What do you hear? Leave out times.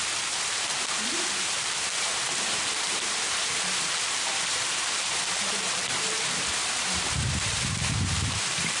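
Steady hiss of rain.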